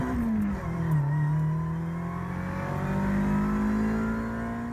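Honda Civic's D16Y8 four-cylinder engine at full throttle, heard from inside the car: revs near the top of a gear, drop with an upshift about a second in, then climb steadily again through the next gear.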